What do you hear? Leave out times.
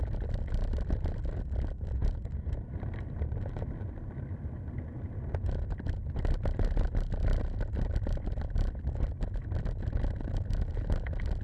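Wind buffeting the microphone of a moving handlebar camera: a loud, steady low rumble with rough crackle, mixed with tyre noise on coarse asphalt.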